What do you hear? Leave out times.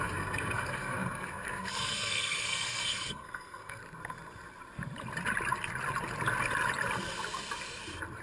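Scuba diver breathing through a regulator, heard underwater.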